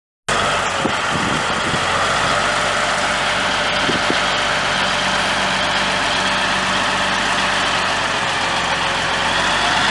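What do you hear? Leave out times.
Caterpillar 3406 six-cylinder turbo diesel of a 1981 International F4370 Transtar dump truck idling steadily, its tone shifting slightly a few times.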